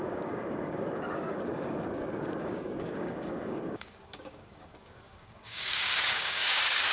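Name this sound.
quenching steel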